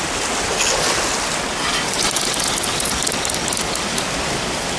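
Ocean surf washing and breaking against a rocky lava shoreline, a steady rushing wash, with a run of quick faint high ticks in the middle.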